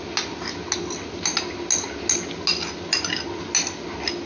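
Light metal clinks and taps, about a dozen irregular ticks, as tinned peeled tomatoes are tipped into a pan of chopped onions.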